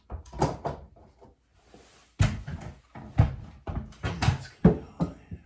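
An irregular run of knocks and clunks from hand-handling parts and bumping them against a wooden board wall, some louder than others, with no motor or tool running.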